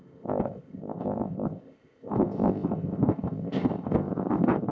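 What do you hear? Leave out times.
Wind buffeting the microphone in irregular gusts.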